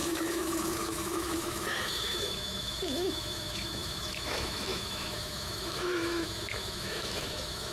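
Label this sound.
water tap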